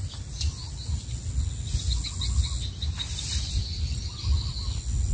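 Insects buzzing with a steady high tone, joined about two seconds in by a quick run of short chirps, over a low, uneven rumble.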